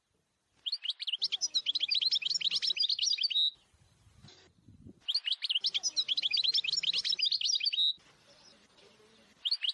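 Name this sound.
finch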